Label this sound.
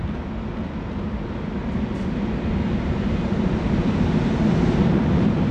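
freight train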